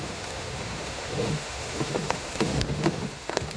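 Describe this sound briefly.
Radio-controlled crawler trucks driving over leaf litter and twigs: a fluctuating rumble of the motor and drivetrain, with many small crackles and knocks as the tyres crunch and climb over debris.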